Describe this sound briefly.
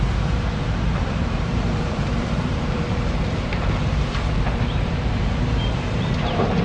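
Tracked excavator's diesel engine running steadily as a low rumble, mixed with wind buffeting the microphone.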